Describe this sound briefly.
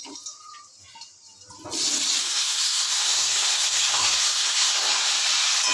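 Potato wedges going into hot mustard oil in an iron wok, with small clicks and light sizzling.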